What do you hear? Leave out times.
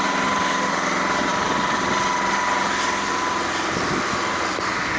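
Pressure washer running steadily.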